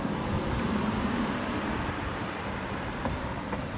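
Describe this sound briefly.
Steady outdoor street noise with a vehicle going by and slowly fading, and wind rumbling on the microphone.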